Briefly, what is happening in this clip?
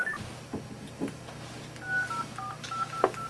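Phone keypad tones.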